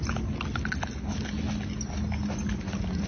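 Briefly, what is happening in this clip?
Macaques handling and chewing banana peel: scattered soft clicks and rustles over a steady low hum.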